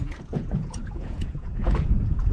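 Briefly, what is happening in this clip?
Wind buffeting the microphone in a steady low rumble, with scattered knocks and clicks.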